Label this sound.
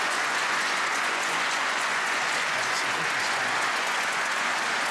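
applause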